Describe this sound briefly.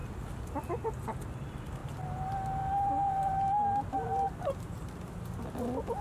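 Backyard chickens clucking as they forage.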